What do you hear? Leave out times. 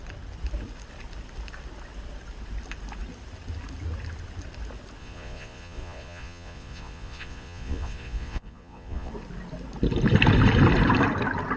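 Scuba diver breathing through a regulator underwater.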